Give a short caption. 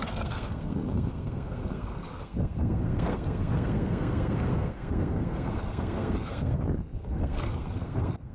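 Wind buffeting the camera microphone and mountain-bike tyres rumbling over a dirt trail during a fast downhill descent, a loud steady rush that dips briefly a few times.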